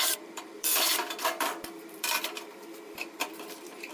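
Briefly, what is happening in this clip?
Cordless drill running in several short bursts against the thin galvanized sheet metal of a can stove, with clicks of metal parts being handled between the bursts. A steady low hum sits underneath.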